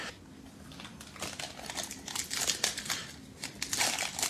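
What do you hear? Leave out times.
Foil wrapper of a Panini Playoff football card pack being torn open and crinkled by hand.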